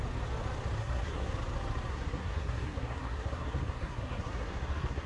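Steady low rumble of a motor vehicle engine running close by, with faint voices in the street.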